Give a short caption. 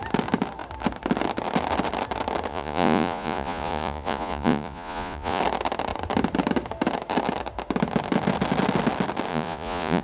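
Starmine fireworks barrage.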